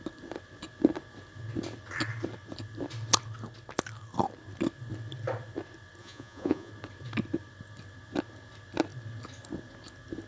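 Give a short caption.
Red slate blocks being chewed right at a microphone held to the lips: sharp, irregular crunches of the hard pieces breaking between the teeth, with softer grinding in between. A faint steady high whine runs underneath.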